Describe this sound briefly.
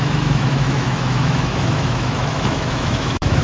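Road vehicle engines idling and rolling slowly through a checkpoint, a steady low hum.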